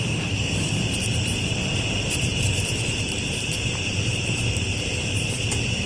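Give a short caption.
Steady chorus of crickets trilling in one high, even band.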